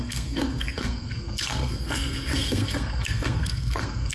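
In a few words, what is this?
chewing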